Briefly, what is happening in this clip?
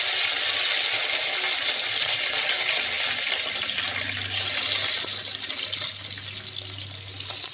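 Sliced onions and green chillies hitting hot oil in a non-stick kadai.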